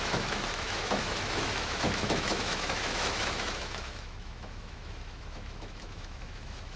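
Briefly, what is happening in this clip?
Thunder rumbling.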